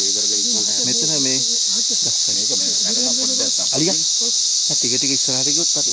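Loud, steady, high-pitched drone of forest insects, with men's voices talking beneath it.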